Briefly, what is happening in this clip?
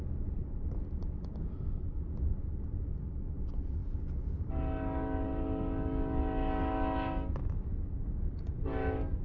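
Approaching Norfolk Southern diesel locomotive's air horn sounding the grade-crossing signal.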